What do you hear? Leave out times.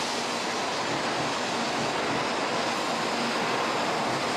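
Tokaido Shinkansen bullet train pulling into the station, its cars gliding past the platform doors with a steady rushing hum of air and running noise.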